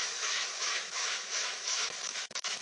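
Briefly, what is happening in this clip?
Peppercorn A1 steam locomotive 60163 Tornado, a three-cylinder 4-6-2, pulling away with its train: a rapid, regular beat of exhaust chuffs over a steady hiss of steam.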